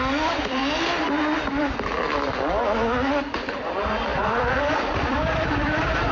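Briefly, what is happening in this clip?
Turbocharged five-cylinder engine of an Audi Sport Quattro rally car revving hard again and again, its pitch climbing under acceleration and dropping back at each lift or gear change.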